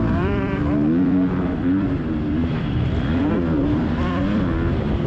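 Several motocross bike engines revving hard and overlapping, their pitch rising and falling again and again as the throttles open and close.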